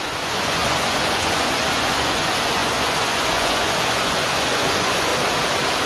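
Heavy monsoon rain pouring down in a steady hiss, a little louder from about half a second in.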